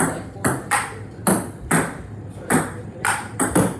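Table tennis rally: the ping-pong ball clicking off paddles and bouncing on the table. There are about ten sharp hits in four seconds, often in quick pairs, each with a short ring.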